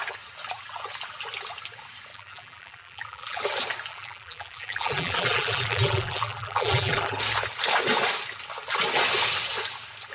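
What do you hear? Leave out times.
Water splashing and churning as Nile crocodiles thrash and lunge in shallow river water.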